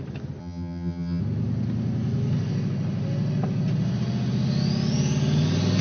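Turbocharged Ford Mustang accelerating, its engine note climbing steadily under throttle. From about four and a half seconds in, the turbocharger's whistle rises quickly in pitch as it spools up to boost.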